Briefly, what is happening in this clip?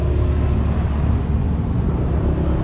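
Road traffic: motorcycle and truck engines running past.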